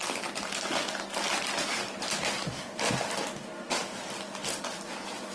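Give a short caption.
A dog worrying at a crinkly wrapped present.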